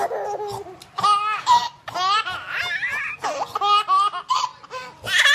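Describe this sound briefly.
A baby laughing loudly in a quick string of short, high-pitched laughs that rise and fall in pitch.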